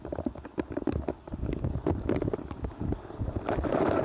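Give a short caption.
Waterfall spray and falling water striking a helmet-mounted camera during an abseil down the falls: a rushing wash broken by many sharp little hits on the microphone.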